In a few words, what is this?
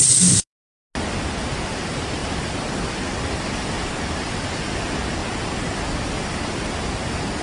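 rain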